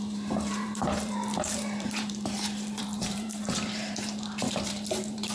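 Wooden spatula slowly stirring a thick chicken curry in a pan, with scattered soft scrapes and knocks against the pan over a steady low hum.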